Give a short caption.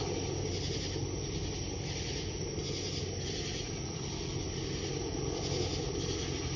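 Boeing AH-64E Apache helicopters flying at a distance: a steady low drone. Over it, night insects call in rhythmic pulses.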